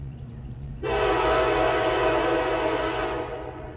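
Horn of a BNSF EMD SD70ACe diesel locomotive leading a freight train: one long blast of several chime tones, starting about a second in and fading out just before the end, over a low steady rumble.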